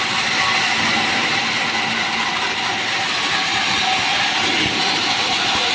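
Sawmill band saw running with a steady, loud mechanical noise that holds even throughout.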